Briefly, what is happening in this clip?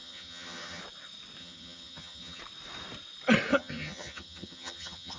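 Instant noodles eaten from a metal pot: a fork clinks now and then on the pot between soft slurping and chewing.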